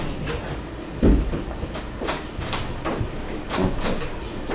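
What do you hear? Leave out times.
Scattered knocks and clatter in a classroom as the lesson breaks up.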